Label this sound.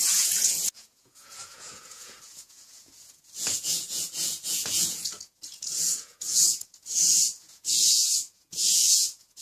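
bathtub tap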